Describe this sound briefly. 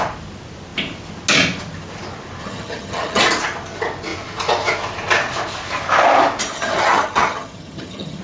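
Kitchen items handled on a counter: scattered light knocks and clinks.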